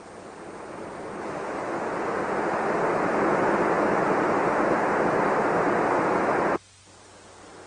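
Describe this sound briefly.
Mid-frequency band of test noise, 300 Hz to 2 kHz, from a Dolby Stereo listening test film for checking loudspeakers, cross-overs and power amplifiers.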